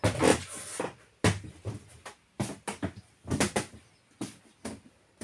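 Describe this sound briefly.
Irregular bumps, knocks and rustling handling noise, the sound of a hand-held camera being carried and moved about a yacht's wooden cabin.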